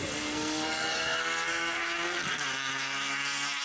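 Hatchback race car accelerating hard past at full throttle, its engine note getting louder and rising in pitch. About two and a half seconds in it shifts up a gear, and the pitch drops suddenly before climbing again.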